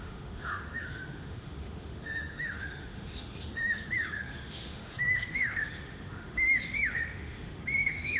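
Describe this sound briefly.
Common hawk-cuckoo (brain-fever bird) calling: its repeated phrases come in runs, each phrase a little higher and louder than the last, with the third run quieter.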